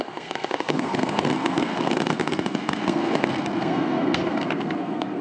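Aerial fireworks in a rapid barrage: many sharp crackling reports in quick succession over a continuous rumble. It is densest in the first couple of seconds, then thins to a few scattered cracks and fades near the end.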